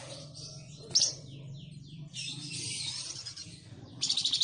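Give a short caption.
Caged flamboyan (tledekan jati) songbird singing in scattered high chirps and short phrases.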